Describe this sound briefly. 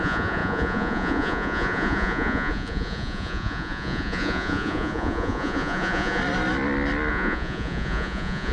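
Motocross bike engines revving, their pitch rising and falling again and again.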